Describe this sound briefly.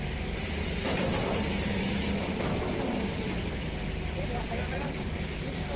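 Engine idling steadily under the handling of a heavy shrink-wrapped textile machine.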